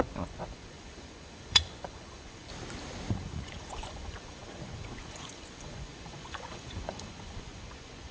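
Kayak paddling on calm river water: irregular paddle splashes and drips, with a few sharp knocks, the sharpest about one and a half seconds in.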